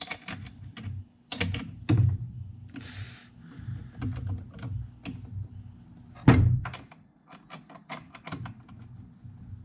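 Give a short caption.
Chainsaw gear being handled.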